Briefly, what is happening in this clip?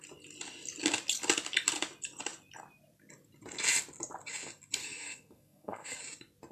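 Close-up eating sounds: biting into and chewing a blue jelly-like food.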